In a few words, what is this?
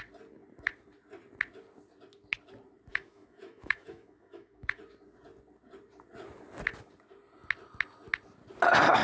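phone keyboard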